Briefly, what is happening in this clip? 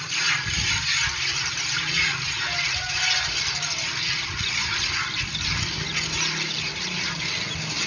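Hand milking a cow into a steel bucket: a rapid, steady run of milk squirts hissing and splashing into the pail.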